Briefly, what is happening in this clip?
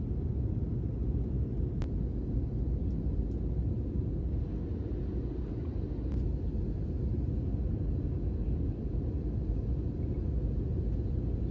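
Steady low rumble of cabin noise inside a jet airliner on final approach, engine and airflow noise heard from a window seat with the flaps extended.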